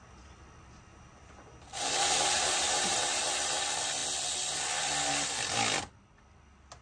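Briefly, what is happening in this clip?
Cordless power tool running bolts in the Jeep's 3.6 L Pentastar engine bay.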